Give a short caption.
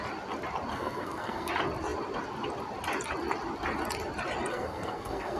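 A person chewing a mouthful of food, picked up close by a clip-on microphone, with scattered small wet clicks and mouth sounds. Now and then comes the soft rustle of fingers picking food off a banana leaf.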